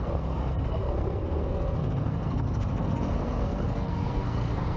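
Sport quad and dirt bike engines running and revving at speed, their pitch wavering up and down over a heavy wind rumble on the microphone.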